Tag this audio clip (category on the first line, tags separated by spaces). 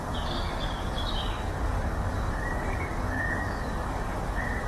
Soundscapes > Nature
phenological-recording nature alice-holt-forest natural-soundscape meadow soundscape raspberry-pi field-recording